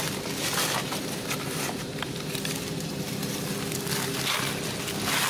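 Footsteps rustling and crunching in dry leaf litter, a few scattered crackles and then louder rustles about four and a half seconds in and near the end, over a steady low hum.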